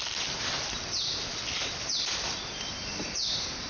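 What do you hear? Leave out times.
Forest ambience: a steady high-pitched insect drone.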